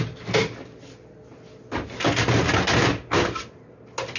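Hard plastic clicks, knocks and rattles as a drum unit with a replacement toner cartridge is handled and pushed into the front of a Brother DCP-L2500 laser printer. There are two sharp clicks at the start, a busy run of knocks in the middle as the cartridge seats, and more clicks near the end.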